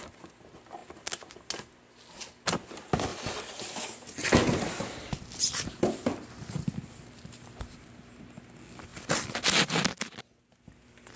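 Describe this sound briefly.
Cardboard box being jumped on and crushed, heard from inside the box.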